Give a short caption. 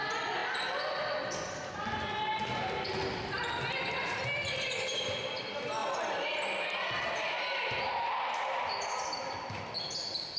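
A basketball bouncing on a wooden gym floor during play, with voices calling out, echoing in a large sports hall.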